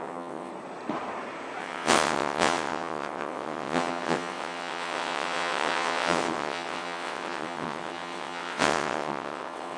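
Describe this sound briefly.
Aerial fireworks shells bursting: about a dozen sharp bangs at irregular intervals, some in quick pairs, with continuous noise from the display between them.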